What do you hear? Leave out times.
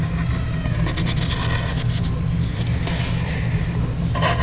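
Pencil lead scratching on paper in several separate drawing strokes, over a steady low hum.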